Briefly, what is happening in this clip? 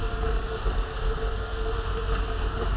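A vehicle's engine running steadily, with a constant low rumble and a steady hum, as on the move during a ride.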